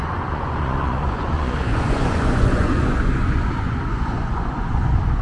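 Wind buffeting the microphone: a steady, choppy low rumble, with a broad hiss of outdoor street noise that swells slightly about one and a half to two and a half seconds in.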